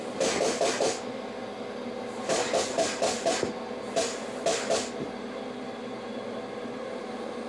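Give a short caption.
Vapor blast cabinet's wet abrasive spray hissing on a brake caliper bracket.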